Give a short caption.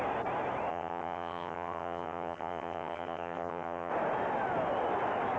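A large stadium crowd cheering a home run, with steady noise from many voices. Shrill whistles glide up and down above it.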